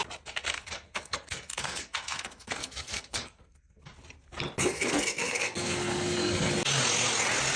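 Loose wooden parquet strips being pried up and scraped off the subfloor, a quick run of sharp clacks and scrapes as the pieces come away. From about four and a half seconds in, a power sander with a dust-extraction hose runs steadily on the bare, glue-covered subfloor.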